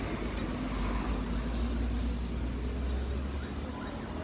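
A road vehicle driving past close by, its engine and tyres giving a steady low rumble that fades about four seconds in.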